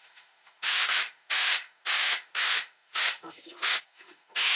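Steam-generator iron letting off short bursts of steam: a loud hiss in about seven spurts of a third of a second each, starting about a second in.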